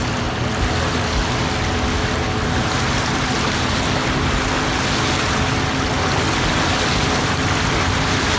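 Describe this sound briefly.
Steady rushing of wind and small river waves washing on a gravel shore, with a faint steady low hum underneath.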